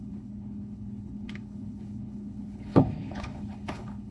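A small plastic paint bottle set down on a wooden workbench with one sharp knock about three seconds in, followed by a lighter tap. A steady low hum runs underneath.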